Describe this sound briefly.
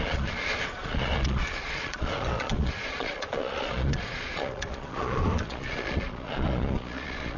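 Wind buffeting the microphone of a camera on a moving bicycle, in irregular low gusts, with scattered clicks and rattles from the bike.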